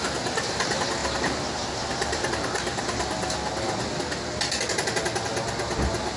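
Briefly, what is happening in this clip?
Squirrel chattering: runs of quick, rapidly repeated calls that start loud and fade.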